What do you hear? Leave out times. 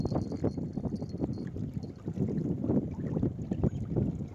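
Gusty wind buffeting the microphone over water lapping and splashing, an uneven low rumble throughout.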